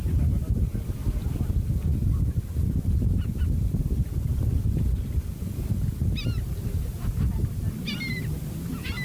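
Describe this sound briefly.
Gulls calling: about a dozen short cries scattered throughout, over a steady low rumble.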